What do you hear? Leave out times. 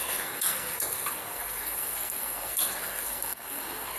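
Gram-flour pakoras frying in hot oil in a kadhai.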